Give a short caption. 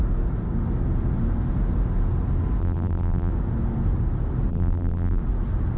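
A car driving steadily at motorway speed: an even rumble of tyre and road noise, with a low steady hum underneath.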